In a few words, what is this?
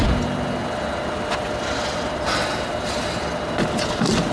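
train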